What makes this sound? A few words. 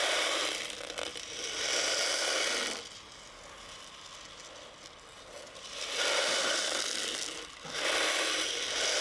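beads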